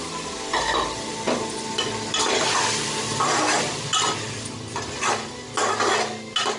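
Green peas being stirred and fried in a pan of onion-tomato masala in hot oil: the utensil scrapes the pan in a run of uneven strokes over the sizzle, starting about half a second in.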